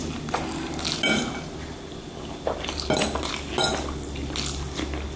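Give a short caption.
Metal fork clinking and scraping on a ceramic plate while twirling noodles, in many short sharp clicks, with chewing of chow mein in a few longer stretches between.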